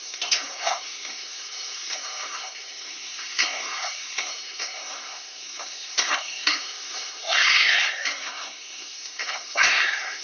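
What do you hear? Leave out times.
Chicken pieces and seasonings sizzling steadily in oil in a cast-iron skillet, with the scrape and clink of a metal spoon against the pan each time the food is stirred and turned.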